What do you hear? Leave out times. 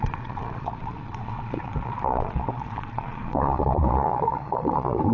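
Muffled underwater sound from a camera held below the surface while snorkelling: irregular gurgles and bubbling swells with knocks, over a steady low hum.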